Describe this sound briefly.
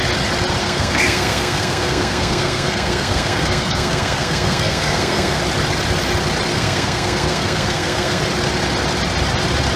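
A USMC six-wheel cargo truck's diesel engine idling and creeping forward, with Humvee engines behind it: a steady engine drone with a constant low hum.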